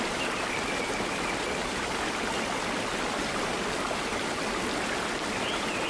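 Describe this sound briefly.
Steady, even rushing noise like a flowing stream, with faint high chirps now and then.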